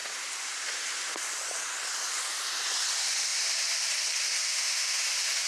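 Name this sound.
waterfall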